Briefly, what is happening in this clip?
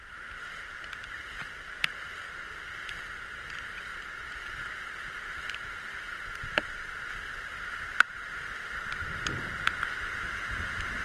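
Floodwater rushing during a heavy rainstorm, a steady watery rush with scattered sharp ticks of raindrops hitting the camera.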